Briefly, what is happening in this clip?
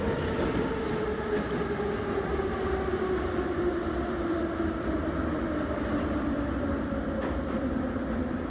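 Moscow Metro train running through a tunnel, heard from inside the carriage: steady wheel and rolling noise with a motor whine.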